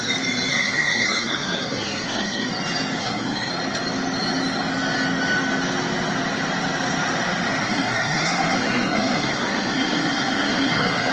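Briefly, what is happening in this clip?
LEGO train cars rolling past on plastic LEGO track, a steady rattling run with a low, even hum.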